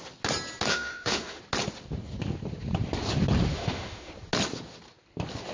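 Saiga-12 semi-automatic shotgun fired in a quick string of five shots, about two and a half a second, then one more shot after a pause near the end. Short metallic rings follow some of the shots as steel targets are hit.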